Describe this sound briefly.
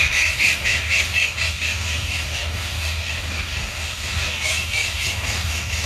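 Birds calling.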